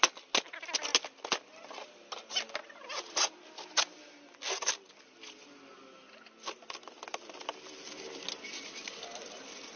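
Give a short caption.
Irregular crackling, rustling and sharp tearing clicks of fiberglass mat being torn and handled by hand.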